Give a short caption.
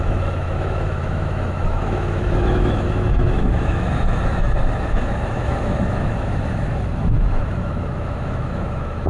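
KTM 790 Adventure's parallel-twin engine running steadily, with scattered knocks and clatters.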